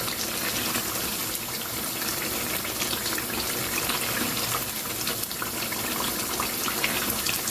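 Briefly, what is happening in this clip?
Chicken curry gravy sizzling and bubbling steadily in a frying pan over a gas flame as it is fried down (bhuna), with occasional scrapes of a spatula.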